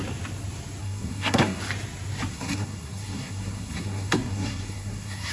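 Metal clunks and knocks as a new front lower suspension arm is pushed up and twisted into place on a VW Polo Mk5, with three louder knocks spread through, over a steady low hum.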